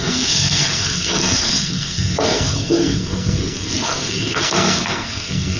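Wooden spatula stirring and scraping thick semolina and gram-flour halwa around a non-stick frying pan, in a few irregular strokes, over a soft steady sizzle from the hot fat in the pan.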